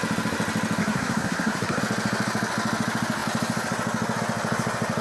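Powerhorse gas pressure washer's 212cc single-cylinder overhead-valve engine, a Honda clone, running steadily with a fast, even beat.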